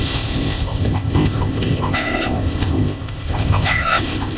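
Chickens clucking, with short calls about two seconds in and again near the end, over a steady low hum.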